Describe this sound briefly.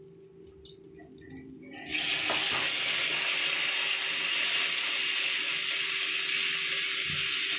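Steak slices sizzling in hot oil in a frying pan.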